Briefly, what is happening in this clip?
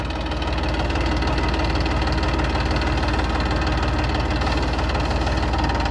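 Eicher 380 tractor's diesel engine running steadily as it pulls a tine cultivator through the field.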